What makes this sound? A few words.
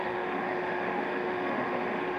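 machinery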